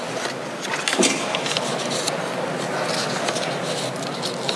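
Ambience of a large meeting chamber: faint background murmur with scattered paper rustling, small clicks and shuffling.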